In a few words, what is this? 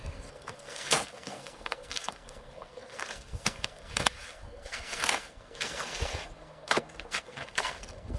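hoe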